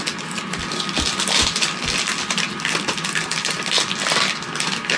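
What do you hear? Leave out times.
A box of Peeps marshmallow candy being opened by hand: irregular crinkling and crackling of the cardboard and packaging, with scattered clicks and a sharper snap late on.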